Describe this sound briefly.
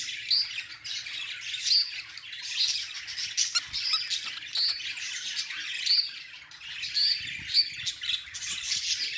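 Cockatiels chirping and squawking without pause.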